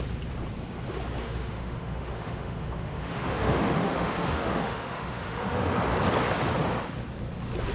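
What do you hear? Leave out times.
Sea water washing and splashing around a kayak, with wind buffeting the microphone.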